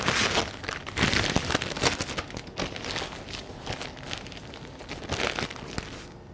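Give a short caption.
Plastic piping bag crinkling and rustling as it is filled with coconut meringue and twisted shut.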